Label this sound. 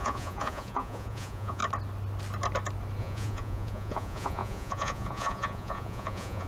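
headlight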